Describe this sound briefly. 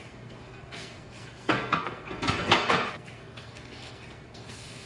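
Kitchen clatter as things are handled at the counter and stove.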